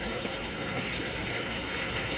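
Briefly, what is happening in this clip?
Water from an M7 railcar restroom faucet running and splashing into the sink.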